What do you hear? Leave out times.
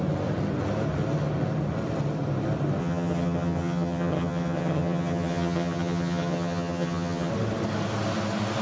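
Racing motorcycle engines running together at high revs, a loud continuous drone.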